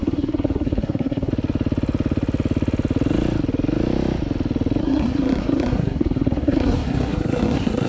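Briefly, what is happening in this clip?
Husqvarna 450's four-stroke single-cylinder engine running as the motorcycle is ridden. It holds a steady pitch.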